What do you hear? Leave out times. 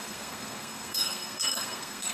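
Metal spoon clinking against a ceramic bowl while scooping fruit ice: a few faint taps.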